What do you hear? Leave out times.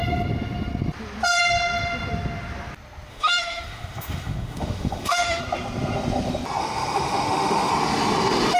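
A series of train horn blasts from several Italian regional trains, short toots and longer held notes one after another, with the rumble of the passing trains between them.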